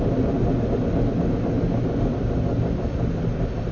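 Steady low rumble of a car's engine and tyres heard inside the cabin while driving, easing slightly near the end.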